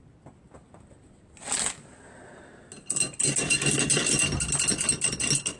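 Paintbrush rinsed in a glass jar of water, rattled quickly round the jar so that it clicks and clinks against the glass for nearly three seconds. One short swish comes a couple of seconds before.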